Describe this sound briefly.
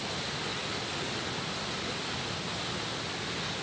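Mountain waterfall, white water rushing steeply over boulders close by.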